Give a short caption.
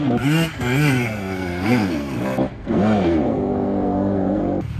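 Dirt bike engines revving hard and falling back again and again, the pitch swinging up and down several times.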